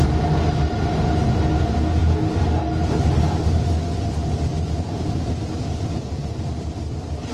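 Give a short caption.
Electric train running, heard from the driver's cab.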